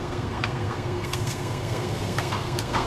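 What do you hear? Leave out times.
Long cooking chopsticks clicking against a ceramic bowl as squid-leg and scallion tempura batter is stirred, over a steady kitchen fan hum.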